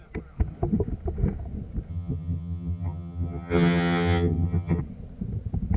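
An airsoft electric gun firing a burst of rapid shots, a mechanical buzz, about four seconds in, and another burst starting near the end. Irregular knocks and clicks are heard in between.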